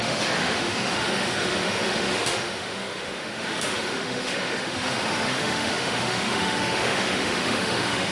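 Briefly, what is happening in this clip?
Flatbed CNC knife cutter with a MultiCut head running.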